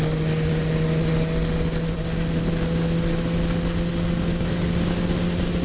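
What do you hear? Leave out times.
Motorcycle engine running at steady riding revs over a wide rush of wind and road noise.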